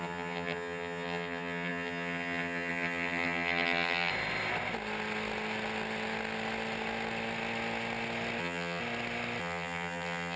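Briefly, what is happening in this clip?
Vintage race car engine heard from on board under hard acceleration, its pitch climbing slowly through a long pull.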